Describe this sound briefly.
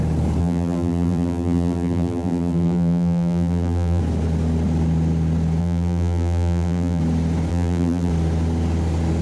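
Piper PA-28 Cherokee's piston engine and propeller running at takeoff power, a loud steady drone heard from inside the cabin as the plane rolls down the runway and lifts off into the climb.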